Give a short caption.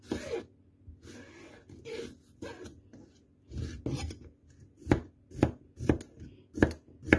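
Knife cutting a fresh cucumber on a plastic cutting board.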